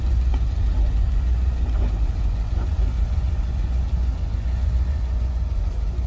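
Full-size Ford Bronco's engine running at low revs as the truck crawls up and over a snowy bank, a steady low rumble.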